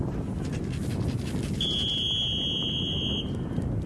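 A referee's whistle blown once in one long, steady, high blast of about a second and a half, starting about two seconds in. It is the ready-for-play signal before a football kickoff. Wind rumbles steadily on the microphone throughout.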